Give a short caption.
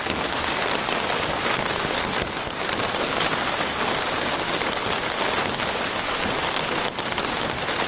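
Steady rain falling, with many close individual drops striking.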